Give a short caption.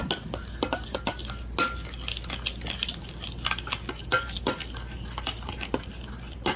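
A spoon stirring a thick foamy mixture of glue, shaving cream and foam soap in a glass mixing bowl. It knocks and clinks against the glass at irregular intervals, and some clinks ring briefly.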